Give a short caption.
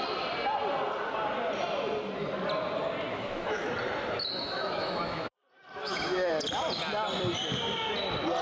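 Basketball game in a gym hall: many voices of spectators and players talking and calling out over one another, a basketball bouncing on the court, all with the hall's echo.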